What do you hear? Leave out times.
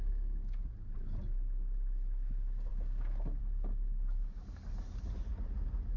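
Four-wheel-drive ute's engine running low and steady while it crawls over rocks, heard from inside the cab.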